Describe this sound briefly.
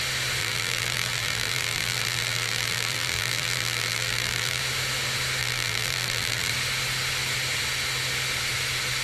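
Cirrus SR22 single-engine piston plane in flight: the engine and propeller drone steadily with a constant low hum, under a steady hiss of rushing air.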